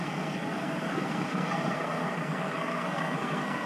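Outboard boat motors running steadily, a continuous engine hum with no change.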